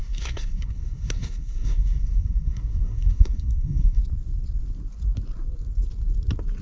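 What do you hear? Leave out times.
Small wood fire in a cinder-block hearth.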